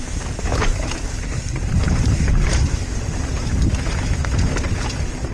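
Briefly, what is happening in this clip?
Wind rumbling on a helmet camera's microphone over the rattle and knocks of a Rocky Mountain Slayer full-suspension mountain bike rolling down a rocky dirt trail, with tyres crunching over rock and gravel.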